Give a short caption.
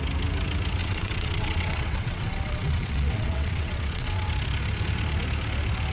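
Farm tractor engine running steadily while pulling a disc plough through the soil, a low even rumble.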